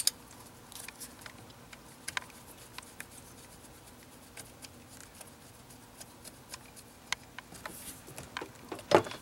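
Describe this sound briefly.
Hand ratchet wrench clicking as it turns down the fuel rail bolts on a 2.4 L Ecotec engine.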